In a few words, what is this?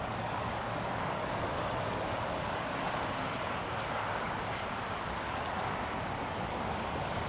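ambient noise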